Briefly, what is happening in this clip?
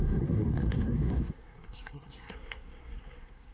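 Wood fire burning in the firebox of a clay stove under a pot.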